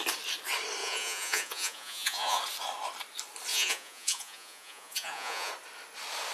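A person blowing on a hot dumpling held on a spoon to cool it: several breathy puffs a second or so apart, with mouth noises between them.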